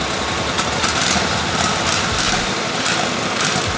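Quad bike (ATV) engine idling steadily, with a few short irregular clicks over it.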